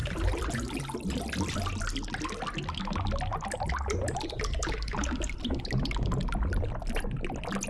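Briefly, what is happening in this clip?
Continuous rushing, water-like noise with a low rumble beneath it.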